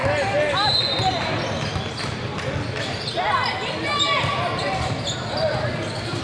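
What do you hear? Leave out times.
Basketball being bounced during play on a hardwood gym court, among voices calling out and the busy noise of players moving, all echoing in a large gym.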